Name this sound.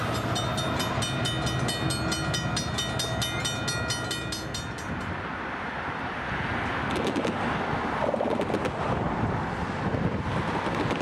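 passenger train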